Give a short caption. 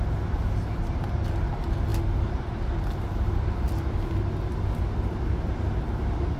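Interior sound of a Class 156 Super Sprinter diesel multiple unit under way: the steady low rumble of its underfloor diesel engine and wheels running on the rails.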